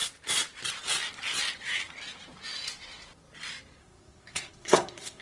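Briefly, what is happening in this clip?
Steel parts of an antique Bulldog revolver handled on a wooden bench.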